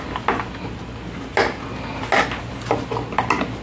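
Scattered small clicks and taps of pliers on an electric shower's plastic housing and metal parts as the controller is worked loose, with two louder clicks near the middle.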